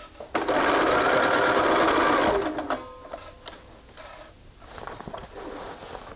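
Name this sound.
sewing machine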